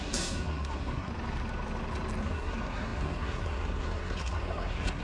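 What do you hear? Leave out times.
City street traffic with a heavy vehicle's engine rumbling low and steady.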